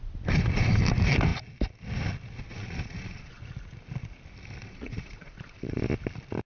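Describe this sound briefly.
Paddling a small Selway Fisher Wren canoe: paddle strokes and water sloshing around the hull.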